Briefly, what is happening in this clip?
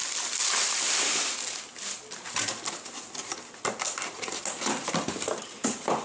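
Cardboard box being handled: flaps and sides scraping and rubbing as it is closed and slid.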